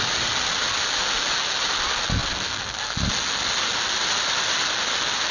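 Fireworks display: a dense, steady crackle of glittering white effects, with three dull booms from mortar shells, about two seconds in, a second later, and near the end.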